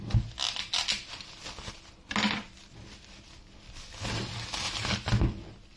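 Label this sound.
cling film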